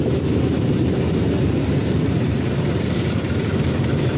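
Steady low rumble of idling heavy vehicle engines, with no pitched tone standing out.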